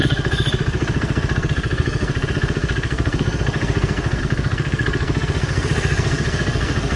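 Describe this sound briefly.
Motorcycle engine idling steadily at a standstill, picked up close by a helmet-mounted microphone.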